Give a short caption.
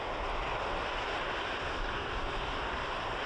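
Boeing KC-135 Stratotanker's four CFM56 (F108) turbofan engines running with a steady jet roar as the tanker rolls along the runway.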